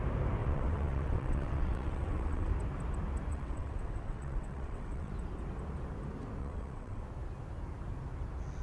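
Airbus A330 airliner's twin jet engines at climb power after takeoff, a deep steady rumble that slowly fades as the plane climbs away.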